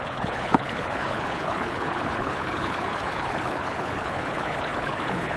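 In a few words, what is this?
creek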